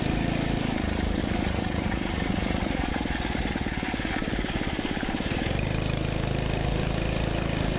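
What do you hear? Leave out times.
Phatmoto Rover's 79cc four-stroke single-cylinder engine running under way on the motorized bicycle, its note shifting now and then with the throttle.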